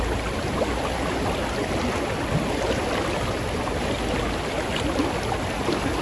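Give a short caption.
Creek rapids rushing steadily over a shallow rocky bed.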